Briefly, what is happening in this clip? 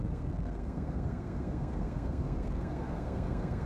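Steady drone of a small high-wing propeller aircraft's engine, heard from inside the cabin as the plane taxis on the ground after landing.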